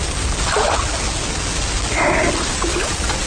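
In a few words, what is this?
fish splash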